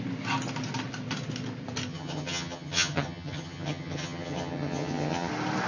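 Hydraulic floor jack being set and worked under a car: a run of irregular clicks and clacks from its handle and mechanism, over a faint steady hum.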